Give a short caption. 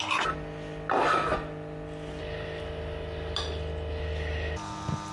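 A knife scraping chopped vegetables off a wooden chopping board into a glass bowl, with scattered taps, scrapes and pieces dropping, over a steady hum.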